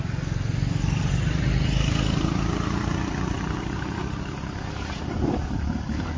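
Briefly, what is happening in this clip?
Motor vehicles passing on a road.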